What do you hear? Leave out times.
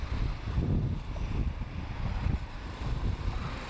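Wind rushing over the microphone of a motorcycle on the move, with road and traffic noise beneath.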